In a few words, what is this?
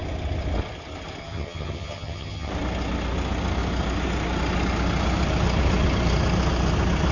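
tractor engine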